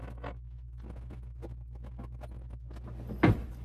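Clothing being packed back into a large storage bag: fabric and bag material rustling and scraping in quick handling sounds, with one louder rustle about three and a half seconds in.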